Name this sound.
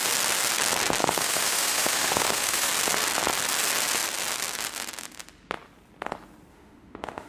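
firework cake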